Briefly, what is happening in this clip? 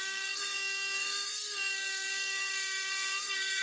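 Electric jigsaw running as it cuts a 45-degree bevel around the edge of a thick wooden circle: a steady motor whine whose pitch steps up and down a few times.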